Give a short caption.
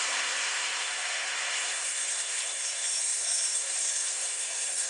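Evolution R255SMS sliding mitre saw's multi-material blade cutting through a thick block of old timber.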